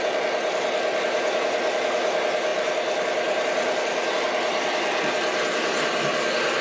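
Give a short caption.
O scale model train running along the track: a steady mechanical hum with a constant tone held at one pitch, unchanged in level throughout.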